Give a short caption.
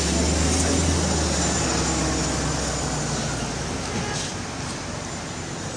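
City street traffic.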